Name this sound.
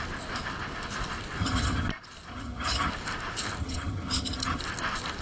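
camera handling noise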